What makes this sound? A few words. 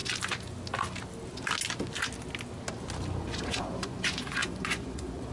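clicks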